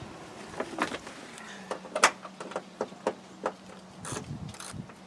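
Irregular sharp metallic clicks and knocks from hand tools working inside a pickup's door shell as the power window regulator's mounting bolts are tightened.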